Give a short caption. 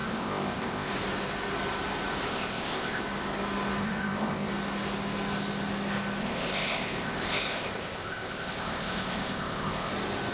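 Steady machine hum of a powered-up CNC vertical machining center and shop equipment.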